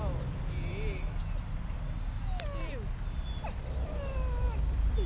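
Yellow Labrador whining in a string of short, falling whimpers over a steady low rumble. It is the whine of a dog recovering from abdominal surgery, which his owner says he also makes anywhere new or unwelcome, so it does not clearly show pain.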